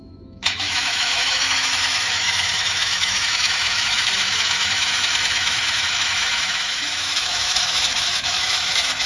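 A small motor starts abruptly about half a second in and then runs steadily with a whirring hiss.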